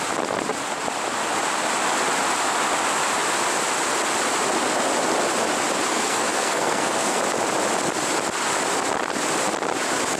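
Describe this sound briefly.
Wind rushing over the microphone of a camera held out of the window of a slowly moving car: a loud, steady noise.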